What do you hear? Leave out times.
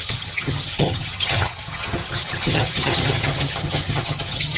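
Tap water running steadily into a stainless-steel kitchen sink while hands rinse seafood under the stream.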